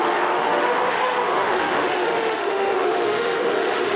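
A pack of Late Model stock cars racing by together, several V8 engines running loud at once with overlapping engine notes that waver up and down in pitch.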